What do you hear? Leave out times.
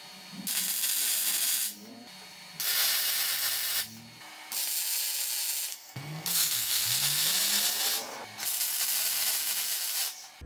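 Arc welder tack-welding quarter-inch steel plate.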